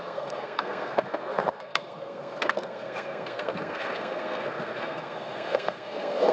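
Skateboard wheels rolling on concrete: a steady rolling rumble broken by scattered sharp clicks and knocks.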